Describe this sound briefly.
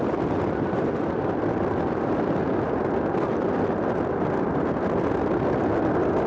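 Wide-body jet airliner's engines running at high power as it passes, a loud steady rush.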